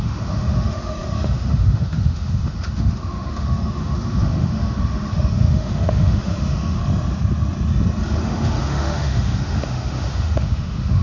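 Quad bike (ATV) engines running, over a heavy, uneven low rumble.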